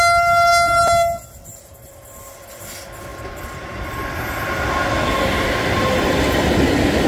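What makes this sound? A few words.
train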